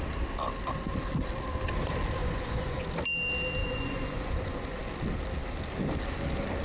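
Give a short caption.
Bicycle riding along a paved path: steady wind and tyre rumble.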